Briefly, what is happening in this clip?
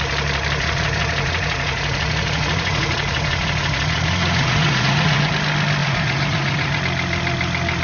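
BMW E30 325i's M20B25 straight-six idling steadily, heard close up from the engine bay.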